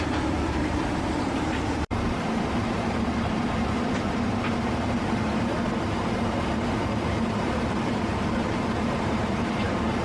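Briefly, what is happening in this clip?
Steady rumbling hum and rush of an airliner cabin.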